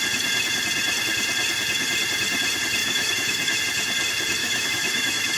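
Starter motor spinning over a rebuilt Ford Ranger 3.2 five-cylinder diesel on an engine stand, with the injectors out so there is no compression: a steady, even cranking whine. The engine is being turned over to prime the oil pump and push oil around before first start.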